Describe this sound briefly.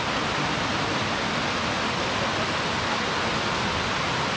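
Steady rush of Mingo Falls, a tall waterfall pouring down a rock face and tumbling over the boulders and logs of the cascade below.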